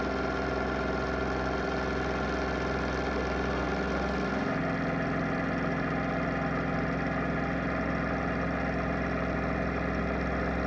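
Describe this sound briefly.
Kompas VF45GS CNC milling machine running.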